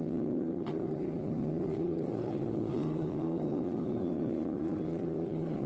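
Nissan Silvia S14 drift car's engine running loudly at low, steady revs as the car rolls slowly, with no revving.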